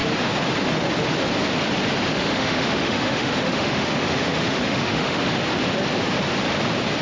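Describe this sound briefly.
Manavgat Waterfall, a wide, low river cascade, with its water rushing over the rock ledge and churning below in a loud, steady, unbroken rush.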